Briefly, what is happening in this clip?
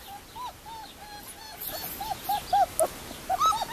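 Four-week-old white shepherd puppies whimpering: many short, high, rising-and-falling whines and squeaks in quick runs.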